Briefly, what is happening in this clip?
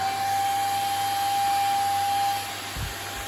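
Honiture S13 cordless stick vacuum switched on by its trigger.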